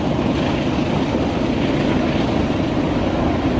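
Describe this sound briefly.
Canadian Pacific freight train passing.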